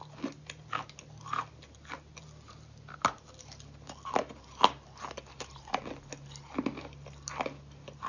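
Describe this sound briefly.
A person biting into and chewing a dry chunk of white eating clay.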